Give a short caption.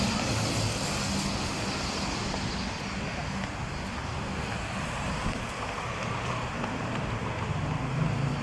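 Steady road traffic noise.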